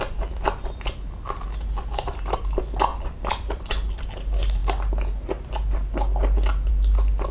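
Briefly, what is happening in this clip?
Close-miked eating: a man biting and chewing mouthfuls of mutton curry and rice, a dense run of quick, irregular wet clicks from his mouth, over a steady low hum.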